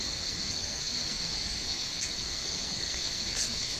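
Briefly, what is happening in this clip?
Crickets in a steady, high-pitched chorus.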